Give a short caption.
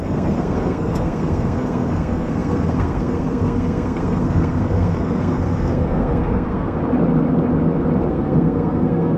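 Carrot harvester at work: a steady machinery drone from the engine and drives, with the rattle of soil and carrots running over the lifting webs.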